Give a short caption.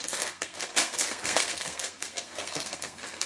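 Plastic-foil Lay's potato chip bag crinkling and crackling as it is gripped, twisted and pulled at by hand in an attempt to tear it open.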